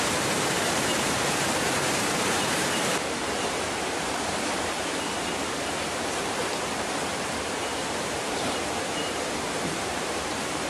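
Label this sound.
river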